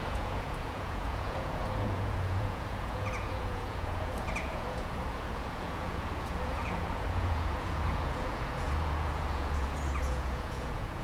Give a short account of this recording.
Cathedral renovations after the big fire in 2017 and the city noises.